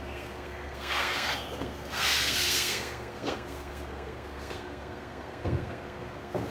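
Resin-bonded batting and a clear acrylic quilting ruler being slid and shifted on a cutting mat: two brief rustling swishes, a light click, then a couple of soft bumps.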